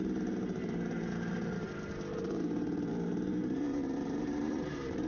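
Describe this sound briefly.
1981 Suzuki RM465's 465 cc single-cylinder two-stroke engine running under way, heard from the rider's seat, its pitch rising and falling as the throttle is worked.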